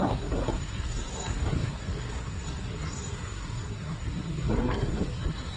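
City street traffic of motorbikes and cars, a steady low rumble, with brief bursts of people's voices at the start and again about five seconds in.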